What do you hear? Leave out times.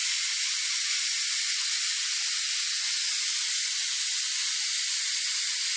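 Pressure cooker's valve venting steam.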